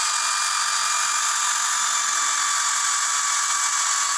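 Smart water shut-off valve's electric actuator motor running as it closes the valve: a steady high whine with several overtones, sinking very slightly in pitch.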